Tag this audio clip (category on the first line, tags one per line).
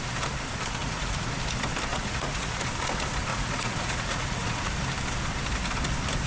Sound effects > Other
raindrop
raindrops
raining